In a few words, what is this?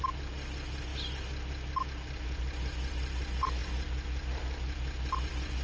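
car engine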